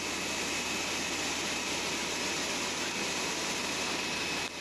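A vacuum skin-packaging machine running: a steady mechanical hum and hiss with a thin steady whine. It dips briefly just before the end.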